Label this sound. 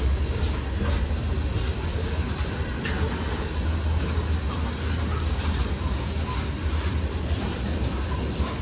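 freight train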